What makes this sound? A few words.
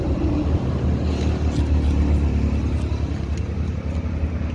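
car engine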